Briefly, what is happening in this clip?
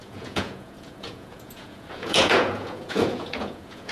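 A foosball table in play: irregular sharp clacks and knocks of the ball striking the plastic players and table walls and of the rods being jerked and spun.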